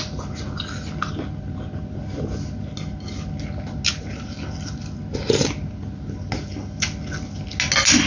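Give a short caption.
Close mouth sounds of eating a bowl of instant noodles with meatballs: chewing.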